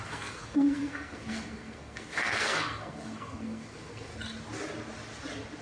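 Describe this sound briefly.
Someone chewing and handling toilet paper.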